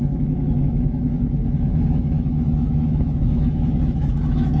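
Car engine idling steadily, heard from inside the cabin as a low, even drone.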